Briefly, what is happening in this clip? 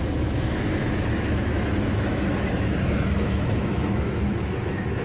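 EMD G16 diesel-electric locomotive passing.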